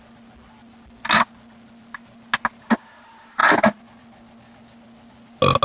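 A few light clicks and short knocks as an audio CD is loaded into a Coby portable TV/DVD player's disc drive, with a faint steady hum underneath. Near the end comes a short burp.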